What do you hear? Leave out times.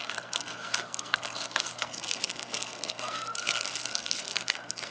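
Thin plastic packaging wrap crinkling and rustling as hands unwrap and handle it, with many small crackles.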